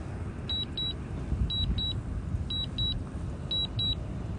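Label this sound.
drone controller alert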